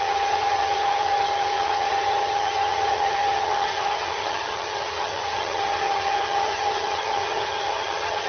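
Handheld hair dryer running steadily: an even blowing hiss with a steady whine, easing slightly about halfway through.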